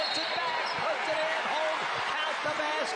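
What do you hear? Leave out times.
Basketball game sound on a hardwood court: the ball bouncing amid a steady din of crowd noise, with many overlapping shouting voices.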